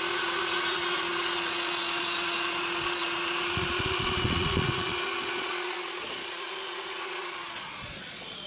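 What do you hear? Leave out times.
Handheld rotary tool with a thin cut-off disc running at a steady high speed and grinding through a small metal part, a constant motor whine under a gritty hiss.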